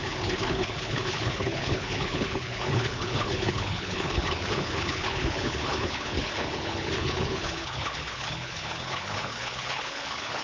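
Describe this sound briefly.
Honda CBR600 inline-four motorcycle engine driving the Mega Blender's two-foot blades while it shreds a crash helmet.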